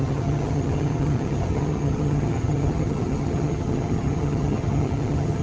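Steady rushing drone of kitchen noise while a pot of dal heats over a high gas flame, not yet boiling.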